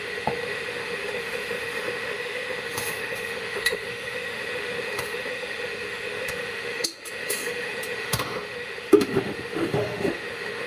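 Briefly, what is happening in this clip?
Kitchen clatter: clinks and knocks of dishes and cutlery over a steady hissing background.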